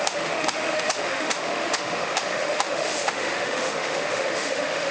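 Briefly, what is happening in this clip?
Noodle dough being slapped and beaten on a steel worktop while hand-pulled noodles are made.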